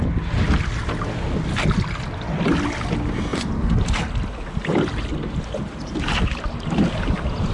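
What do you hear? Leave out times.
Oars working a wooden rowboat.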